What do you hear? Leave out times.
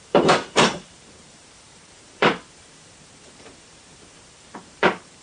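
Black metal wire basket knocking against wooden trim as it is held up and shifted into position.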